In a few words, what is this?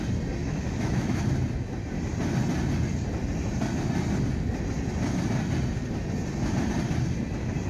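freight train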